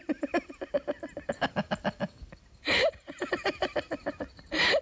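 A woman laughing hard in quick, rapid bursts, drawing sharp breaths about three seconds in and again near the end.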